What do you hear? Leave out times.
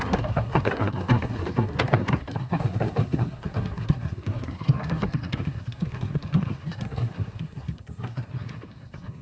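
A horse's hooves clip-clopping at a walk together with the creaking rattle and rumble of a wooden-wheeled cart being drawn along.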